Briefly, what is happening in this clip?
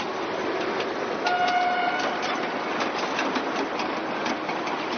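Busy street traffic noise as a MAN F2000 tractor unit hauling a tanker semi-trailer passes slowly.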